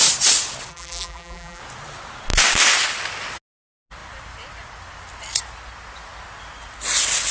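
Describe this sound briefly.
Small consumer firework rockets bursting overhead.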